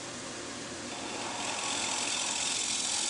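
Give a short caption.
Gouge cutting a Siberian elm bowl spinning on a wood lathe: a steady, noisy scrape of wood being peeled away over the faint hum of the lathe, with two short breaks where the tool lifts off.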